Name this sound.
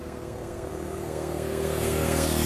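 vehicle engine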